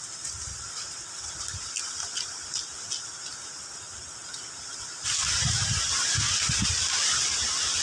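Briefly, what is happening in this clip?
Dry sticks and leaf litter rustling and cracking as a stick shelter's poles are handled and stepped around, with scattered sharp snaps and low thumps, over a steady high-pitched background drone.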